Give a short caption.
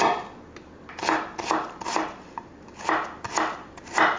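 Kitchen clatter of a bowl and ice.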